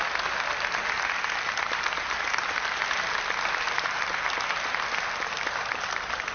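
Audience applauding: a dense, steady patter of many hands clapping that eases slightly near the end.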